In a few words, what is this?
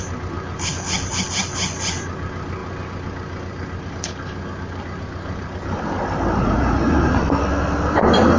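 tractor engine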